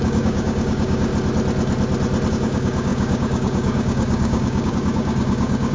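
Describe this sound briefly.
Twin-turbo 408 cubic-inch LS V8 idling with an even, pulsing beat.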